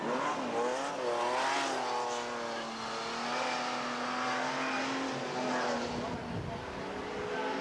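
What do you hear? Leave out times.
Several stockcar engines racing around a dirt oval. Their pitch keeps rising and falling as the cars accelerate and lift around the track.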